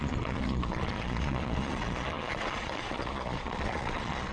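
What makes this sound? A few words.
mountain bike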